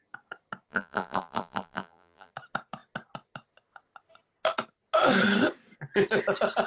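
Men laughing hard in rapid breathy pulses, about five a second, with a louder, longer outburst of laughter about five seconds in.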